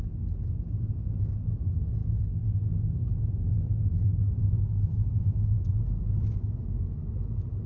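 Car on the move, heard from inside the cabin: a steady low rumble of road and engine noise.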